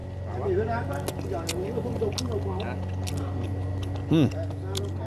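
A man chewing a bite of roast lamb rib close to the microphone, with small, sharp wet mouth clicks every second or so, under quiet background conversation.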